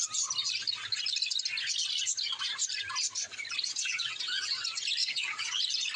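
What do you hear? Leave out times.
A flock of budgerigars chirping and chattering continuously, many birds calling over one another at once.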